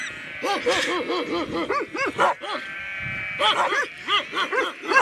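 Tajik shepherd dogs (Central Asian shepherd dogs, alabai) barking in rapid runs of short barks, several a second, pausing briefly about halfway through. This is the aggressive barking of flock guardians going for a stranger on horseback.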